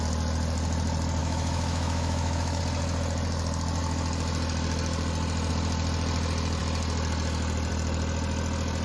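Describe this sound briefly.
Massey Ferguson 9500 tractor's diesel engine running steadily under load as it pulls a three-bottom mouldboard plough through the soil.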